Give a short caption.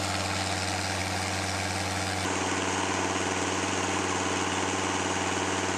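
Air compressor engine running steadily during compressed-air development of a newly drilled borehole, a deep steady drone under a dense hiss of air and water blowing out of the well.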